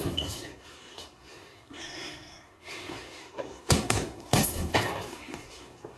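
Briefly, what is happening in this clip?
Gloved hooks landing on a chain-hung teardrop punching bag: quick flurries of thuds with short pauses between them.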